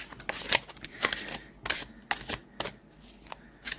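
A deck of tarot-sized cards being overhand shuffled by hand: an uneven run of short card slaps and flicks, several a second.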